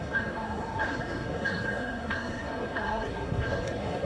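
An approaching commuter train's bell ringing in an even rhythm, about three strikes every two seconds, each strike ringing on. A low rumble from the approaching train lies underneath.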